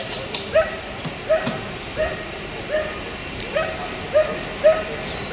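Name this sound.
dog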